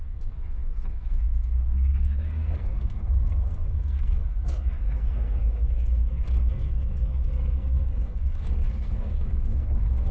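A vehicle driving, heard from inside the cabin: a steady low rumble of engine and road. The engine's note rises briefly about two seconds in.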